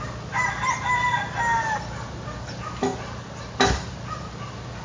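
A rooster crowing once, one call of about a second and a half. About three seconds in there is a faint knock, then a sharp, louder knock a moment later.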